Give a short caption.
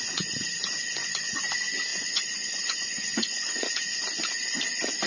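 A steady, high-pitched chorus of night insects, with scattered small clicks and knocks of dishes and hands at a meal.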